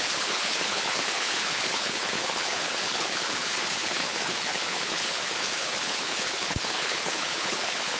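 Heavy rain falling steadily on forest foliage, a loud even downpour.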